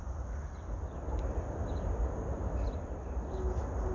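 Outdoor ambience: a steady low rumble with a few faint, short bird chirps.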